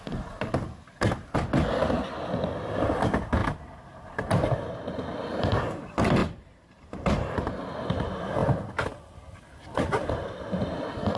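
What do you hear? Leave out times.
Skateboard rolling around a skate bowl: the wheels rumble along the ramp surface, louder and softer as she carves, with many sharp clacks and knocks from the board and trucks.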